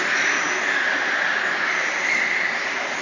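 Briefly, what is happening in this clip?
Several radio-controlled electric touring cars racing on a carpet track, their motors whining in high glides that rise and fall again and again as the cars accelerate and brake through the corners.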